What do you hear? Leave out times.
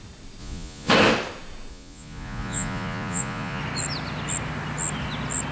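Footsteps walking off.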